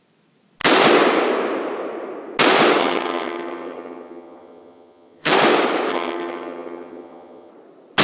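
AR-15 rifle firing four single shots a few seconds apart, the last near the end. Each shot is followed by a long echo that dies away over two to three seconds among the trees.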